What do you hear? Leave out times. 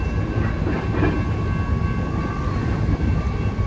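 Freight train of tank cars rolling slowly past, a steady low rumble with a steady high-pitched squeal held over it.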